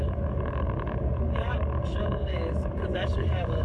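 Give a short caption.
Steady low rumble of a car's engine and tyres heard inside the cabin while driving, under a woman's voice.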